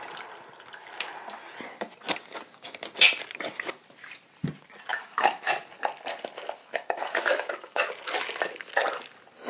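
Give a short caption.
Close-miked drinking.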